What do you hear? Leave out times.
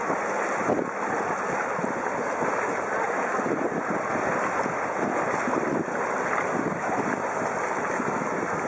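Bicycle wheels rolling through shallow floodwater, a steady rushing, splashing hiss of moving water.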